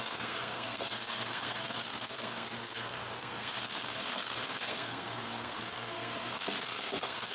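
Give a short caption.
Upright vacuum cleaner running over heavily littered carpet: a steady motor hum and rushing air that grows louder and softer as it is pushed back and forth, with scattered sharp clicks and rattles of debris being sucked up.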